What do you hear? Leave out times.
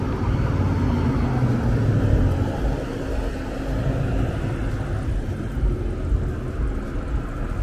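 Street traffic.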